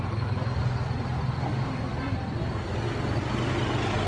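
Street traffic noise: a steady low engine drone from nearby motor vehicles, with road noise.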